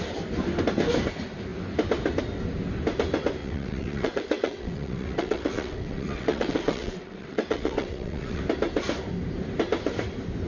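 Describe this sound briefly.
Coal train's hopper cars rolling past, their wheels clicking over the rail joints in a repeating clickety-clack over a steady rumble.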